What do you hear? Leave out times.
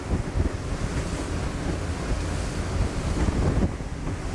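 Wind buffeting the microphone over the rush of water past the hull and the steady drone of the motor yacht's twin MTU diesel engines at cruising speed, about 14 knots.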